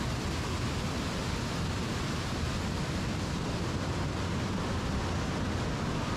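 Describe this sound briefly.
A waterfall's falling water, a steady rush.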